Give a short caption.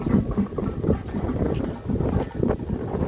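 Wind buffeting the microphone, a heavy low rumble with irregular low thuds running through it.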